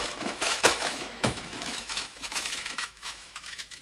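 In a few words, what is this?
crinkling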